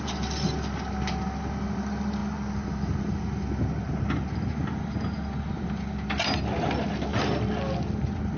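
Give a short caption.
Long-arm crawler excavator's diesel engine running steadily as the hydraulics work the boom and bucket.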